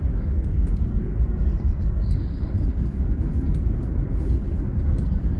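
Wind buffeting the microphone outdoors, with a few faint bird chirps about halfway through.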